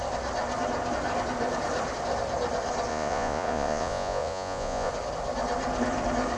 Kaliningrad, Russia, mechanical advertising board
there are two monster mechanical advertising boards in the town. listening to one of them